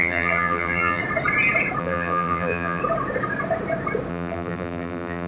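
Coal washing plant conveyors running: a steady low rumble with a scatter of short, irregular high squeaks and chirps over it.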